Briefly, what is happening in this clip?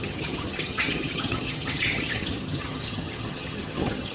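Water running from a kitchen tap into a sink, off to one side, with splashing.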